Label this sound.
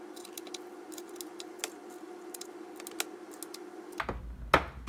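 oscilloscope panel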